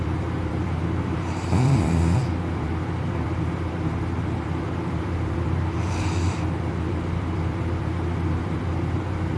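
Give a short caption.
A sleeping man snoring.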